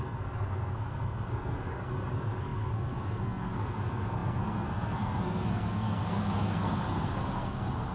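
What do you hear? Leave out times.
Steady wind noise on the microphone and rolling noise of a bicycle ride, with road traffic around it.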